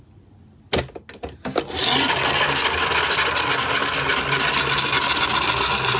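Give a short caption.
Toy garbage truck set down on a plywood ramp with a few clicks.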